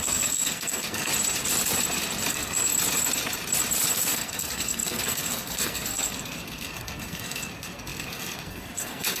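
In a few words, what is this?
shopping cart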